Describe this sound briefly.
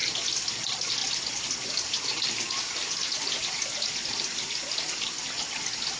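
Hot oil sizzling and crackling as balls of cake dough deep-fry in a wok over a wood fire.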